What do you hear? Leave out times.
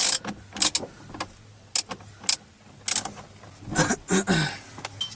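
Ratchet wrench with a 24 mm socket clicking in short bursts on a steering wheel's centre nut.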